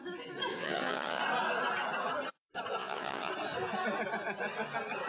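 Comedy-club audience laughing after a punchline. The sound cuts out completely for a moment about two seconds in.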